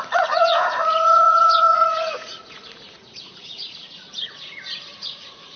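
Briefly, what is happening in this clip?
Small songbirds chirping continuously.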